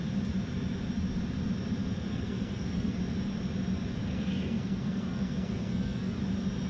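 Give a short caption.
Steady roar of a gas-fired glassblowing furnace burner.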